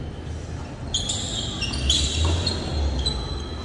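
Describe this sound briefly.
Tennis rally.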